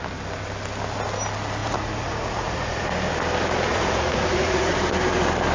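2022 Toyota Tundra pickup driving on a dirt trail: a steady low engine hum that grows steadily louder, with scattered light clicks.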